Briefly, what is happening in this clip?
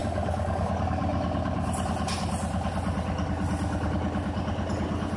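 An engine idling steadily with a rapid even throb.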